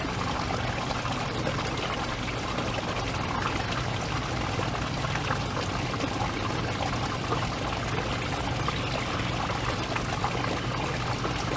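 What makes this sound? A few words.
ambient noise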